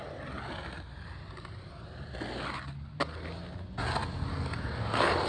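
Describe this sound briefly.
Skateboard wheels rolling on a concrete skate bowl, a steady rumble broken now and then by sharp clacks of the board.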